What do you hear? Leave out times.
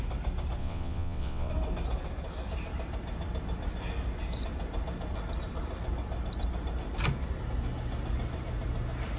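Steady low drone of the ferry's engines.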